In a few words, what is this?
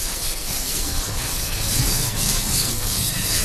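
blackboard eraser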